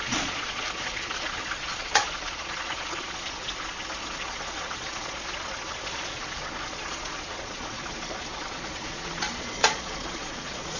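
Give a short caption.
Onion paste frying in hot oil and ghee in an aluminium pan.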